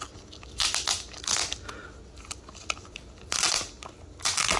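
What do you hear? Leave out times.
Resealable plastic bag crinkling in four short bursts as it is handled and opened, with light handling clicks between.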